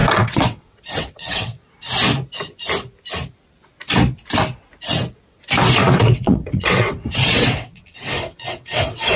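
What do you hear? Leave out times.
Antweight four-wheel-drive flipper robot driving on a wooden desk in short bursts: small drive motors whirring, with wheels and plastic chassis scuffing and knocking on the wood. The bursts stop and start many times with brief silent gaps.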